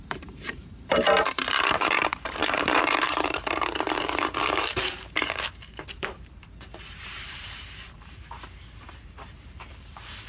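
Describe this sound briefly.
Hockey stick blade and pucks scraping over a shooting pad and asphalt.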